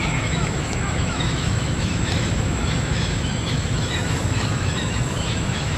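Outdoor forest ambience: a steady hiss and low rumble with a thin, unchanging high whine, and faint bird chirps every couple of seconds.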